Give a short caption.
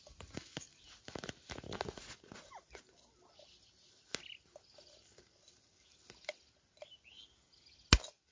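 A wooden block striking a piece of brick in grass.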